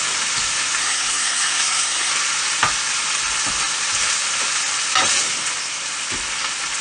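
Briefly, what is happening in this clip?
Kitchen work with irregular knocks and scrapes.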